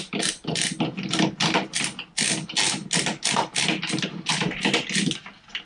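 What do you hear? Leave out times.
Screwdriver driving in the cover-plate screws of a wall outlet.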